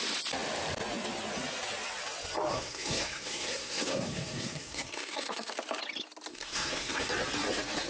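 Potato wedges sizzling in deep-fryer oil, the hiss fading as the wire basket is lifted out. Then the metal basket clinks and the wedges tumble out in a rattle of quick taps.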